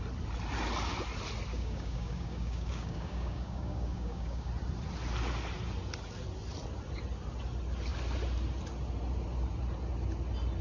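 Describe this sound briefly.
Wind rumbling on the microphone over small waves lapping at the shoreline.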